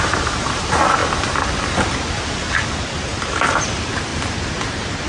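A hiker's footsteps on a trail: a few irregular crunches and scuffs, sparser and quieter after about four seconds.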